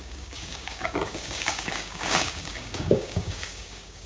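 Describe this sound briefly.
Black plastic wrapping being torn and ripped off a cardboard box: irregular crinkling and rustling of the plastic, with a few sharp rips and knocks.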